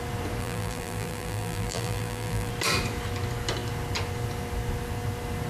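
Screwdriver tightening a wire terminal screw on a tractor voltage regulator: a few sharp metal clicks, the loudest about two and a half seconds in, over a faint steady hum.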